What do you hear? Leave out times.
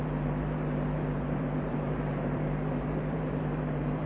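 Steady low hum and hiss of the room and recording chain, with no speech.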